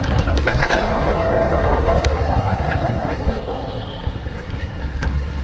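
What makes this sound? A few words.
motorcycle engine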